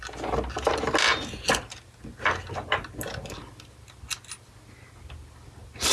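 Small irregular clicks and taps of a metal guitar input jack, its washer and nut being fitted by hand into a small plastic speaker case. The loudest click comes about half a second in, and a louder, longer rasp of handling noise comes near the end.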